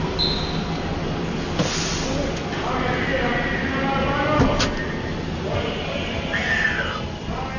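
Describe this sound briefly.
Enclosed ferry vehicle deck: vehicles running amid the echoing voices of passengers walking between the cars.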